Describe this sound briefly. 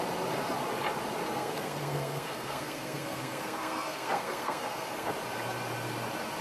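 Stryker eight-wheeled armoured vehicle running on the move, heard from inside the crew compartment as a steady rumble and rattle.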